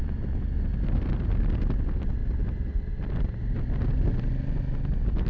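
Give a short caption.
Honda Africa Twin CRF1000L's parallel-twin engine running on the move.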